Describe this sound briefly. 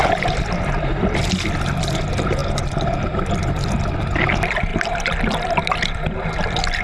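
A trolling boat's engine and propeller, heard underwater as a steady hum, with water rushing and bubbling past the towed camera and scattered small clicks.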